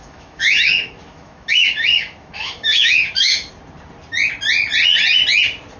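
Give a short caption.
Pet cockatiels and other small parrots calling: short, shrill, repeated calls in quick bursts of two to five.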